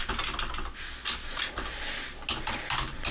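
Typing on a computer keyboard: a run of quick, irregular key clicks.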